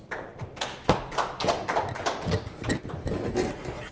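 Scattered applause from a small audience: a run of separate hand claps that thins out after about three seconds.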